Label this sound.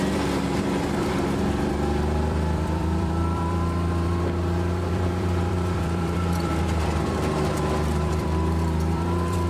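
ATV engine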